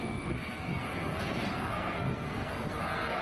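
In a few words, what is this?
aircraft engine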